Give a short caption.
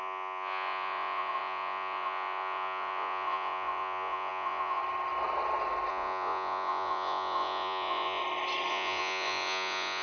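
Model train running on the layout.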